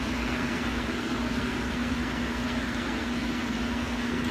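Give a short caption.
Wall air-conditioner unit running: a steady hum with a constant low tone over an even fan hiss.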